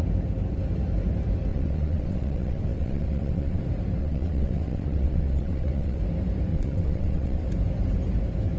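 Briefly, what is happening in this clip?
Steady low rumble of a moving vehicle, with a faint steady hum running through it.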